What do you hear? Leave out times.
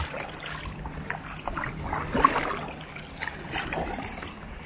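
Kayak paddles dipping and pulling through river water, with small irregular splashes.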